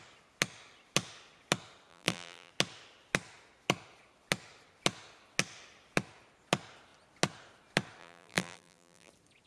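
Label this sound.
wood striking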